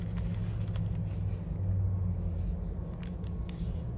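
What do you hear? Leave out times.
Newspaper being folded and creased by hand on a plastic table: faint rustles and slides of paper. Under it runs a steady low rumble, louder than the paper.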